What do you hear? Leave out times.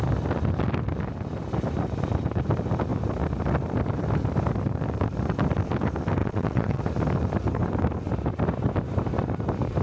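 Honda 125 cc Cub motorcycle's single-cylinder engine running under way, mixed with wind rushing over a helmet-mounted microphone.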